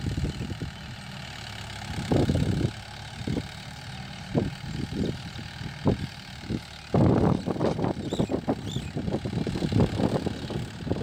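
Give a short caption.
Tractor diesel engine running steadily as it pulls a cultivator through a field, with irregular low thumps and gusts of wind buffeting the microphone.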